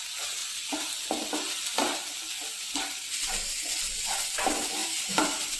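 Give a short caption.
A spatula stirring and scraping a thick spiced masala of peas, tomato and onion around a granite-coated nonstick frying pan, in irregular strokes over a steady low sizzle as the ground spices fry in the fat.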